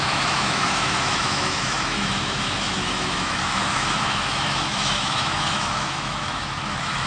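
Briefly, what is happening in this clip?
Claas Jaguar self-propelled forage harvester working at full load, its chopper and blower whirring loudly over the diesel engine.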